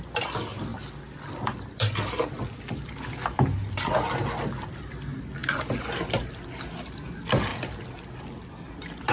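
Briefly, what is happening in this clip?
Long metal spoon stirring chunks of seasoned meat in an aluminium pot: wet squelching with irregular clinks and scrapes of the spoon against the pot.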